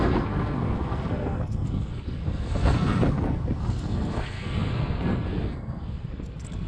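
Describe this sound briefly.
Wind rushing over the microphone of a paraglider in flight, swelling and easing in gusts.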